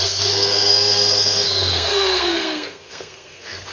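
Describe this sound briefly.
Table saw motor running with a steady hum and whine.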